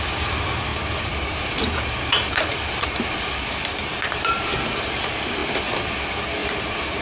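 Sharp metallic clinks of steel tap wrenches being handled against the tap and vise, in two pairs about two seconds apart, the last leaving a short ring, over a low steady hum.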